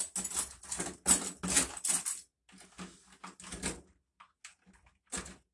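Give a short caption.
Paper towels rustling and rubbing along washer suspension rods, with the metal rods clicking and rattling against each other and the cardboard tray in irregular bursts separated by short pauses.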